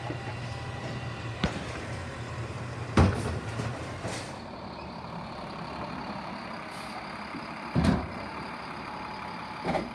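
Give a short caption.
Automated side-loader garbage truck running while its hydraulic arm lifts and tips a wheeled cart into the hopper, with a string of sharp knocks and bangs as the cart is shaken out.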